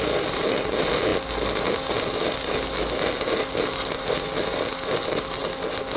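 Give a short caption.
Stick welding arc of a 6010 electrode on steel pipe: a steady crackle and sputter of the arc. The rod is being run too fast and whipped far too much, a deliberate travel-speed and technique error.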